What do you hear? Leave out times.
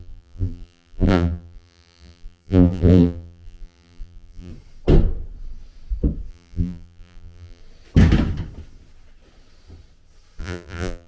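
Scattered wooden knocks and clatter as a long level is set against and lifted off wooden wall studs.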